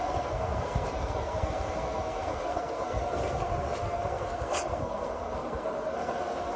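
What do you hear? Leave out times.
Radio-controlled scale CAT D9 crawler tractor driving steadily while towing a loaded log trailer. Its drive gives a steady whirr, its tracks clatter over dry dirt, and a few sharp clicks come through.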